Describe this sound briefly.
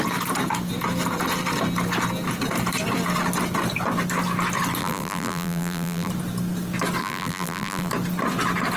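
Fingers swishing and rubbing a 3D-printed resin surgical guide in a small plastic bowl of alcohol, with splashes and small knocks against the bowl, rinsing off the uncured resin.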